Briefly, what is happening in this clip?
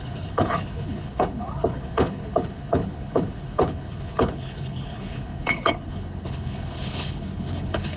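Cleaver chopping through boiled pig's liver onto a wooden cutting board.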